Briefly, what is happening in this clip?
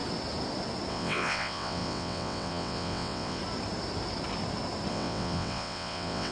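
Steady high-pitched insect chorus, with a few sharp snaps over it.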